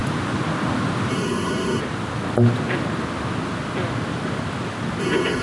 Taylor Creek Park, East York, ON, Canada - Sax with frogs
Went on a late-night walk up to the local creek with the intention of trying to play quiet saxophone sounds along with bullfrogs in a pond beside the recreational trail. Fortunately, I discovered a closer one than my intended destination which suited my purpose equally well. Since it was fairly near a main road bridge that spans the valley there is more traffic noise than I would've liked, but probably not much worse than my original site.